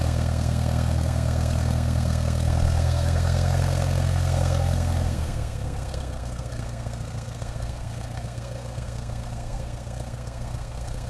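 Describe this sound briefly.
Airplane taxiing.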